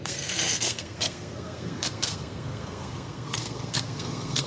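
Electric arc welding on steel trusses: a hiss and crackle that starts abruptly just after the beginning, with sharp snaps through it.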